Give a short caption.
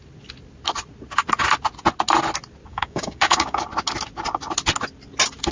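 Mechanical keyboard fitted with PBT pudding keycaps being typed on: short key clicks in irregular bursts, some quick runs of many keystrokes, with brief pauses between.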